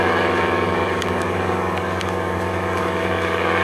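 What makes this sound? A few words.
paramotor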